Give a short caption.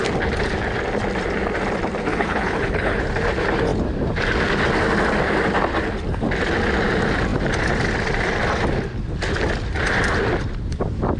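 Wind buffeting the camera microphone over the rumble of 27.5-plus mountain bike tyres rolling fast down a gravelly dirt trail.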